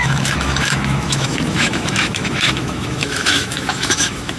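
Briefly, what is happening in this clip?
Metal utensil scraping raw chital fish flesh off the skin: small, irregular wet scrapes and clicks.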